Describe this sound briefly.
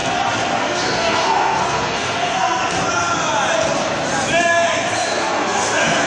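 Dodgeballs bouncing and hitting the floor of a large gym, with players shouting calls across the court.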